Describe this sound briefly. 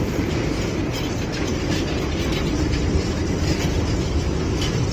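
Freight tank wagons rolling slowly past at close range.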